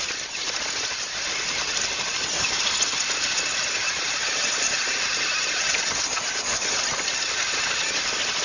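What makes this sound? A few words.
die grinder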